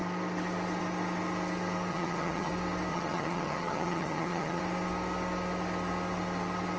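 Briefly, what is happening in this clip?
Electric countertop blender motor running steadily with a constant hum, pureeing fresh strawberries and sugar in a glass jar before the milk goes in.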